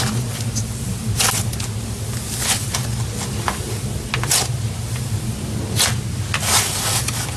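Slime being handled and stretched, giving faint, irregular small clicks and pops, about eight in all, over a steady low hum.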